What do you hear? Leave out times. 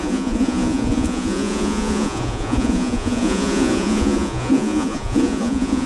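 Rieju MR 300 Pro's single-cylinder two-stroke engine revving up and down over and over as the throttle is worked.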